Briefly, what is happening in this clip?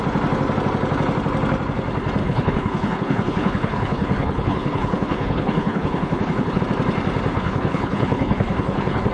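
Small petrol engine of a wooden fishing boat running steadily at trolling speed.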